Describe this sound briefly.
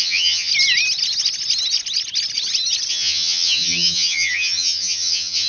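Bird-lure recording of a noisy mixed flock of many small wild birds: dense, continuous chirping and twittering.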